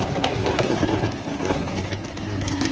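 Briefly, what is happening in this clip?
Domestic pigeons cooing.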